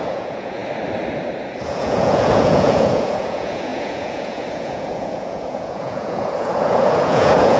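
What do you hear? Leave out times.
Small waves breaking and washing up a sandy beach.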